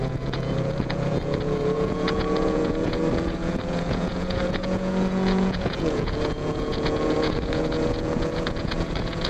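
Mazda MX-5's four-cylinder engine under hard acceleration, heard from the open cockpit: the note climbs steadily, drops at a gear change about five and a half seconds in, then climbs again.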